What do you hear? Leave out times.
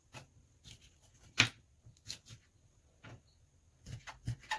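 Kitchen knife cutting a green bell pepper on a wooden chopping board: faint, irregular clicks of the blade meeting the board, with two louder strokes.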